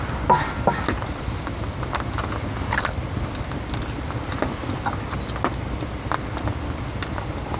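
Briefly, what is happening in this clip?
Clinks and knocks of a metal pot and a stainless-steel cup being handled on a wooden shelf.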